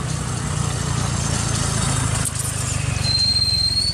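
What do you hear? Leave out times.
Outdoor background.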